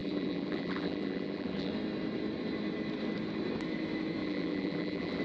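Airliner's high-bypass turbofan engine at takeoff thrust during the takeoff roll, heard from inside the cabin: a loud steady rush with a high whine held at one pitch.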